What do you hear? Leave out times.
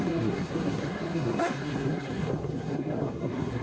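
Steady engine, tyre and wind noise from inside a moving bus.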